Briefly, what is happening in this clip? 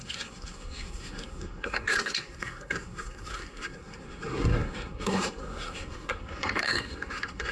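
Steel bolts clinking and tapping against an Eaton 13-speed transmission housing and its cover plates as they are handled and started by hand: scattered small metallic clicks, with a few louder clattering clusters.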